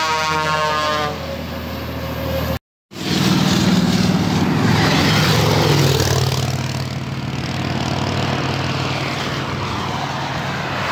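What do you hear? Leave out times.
Highway traffic passing close by, with engine and tyre noise swelling and fading as vehicles go past one after another.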